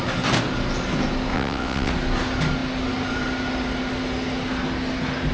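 A steady low mechanical rumble with a constant hum, with a few faint clicks over it.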